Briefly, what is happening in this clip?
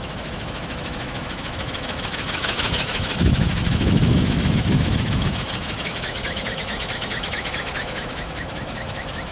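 Electric ornithopter in flight: its brushless motor and gear train whir steadily as the wings flap.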